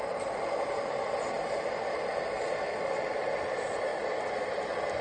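Steady background noise of a busy exhibition hall: an even, unbroken rush without distinct events.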